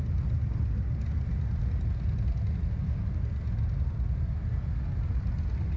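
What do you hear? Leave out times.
Continuous low rumble of motorcycle engines.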